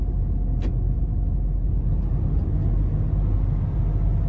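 Semi truck's engine and road noise droning steadily in the cab while cruising at highway speed, with a faint click about a second in.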